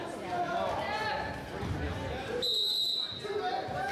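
Spectators' indistinct talk in a gym, then about two and a half seconds in a single referee's whistle blast: one steady high note lasting under a second.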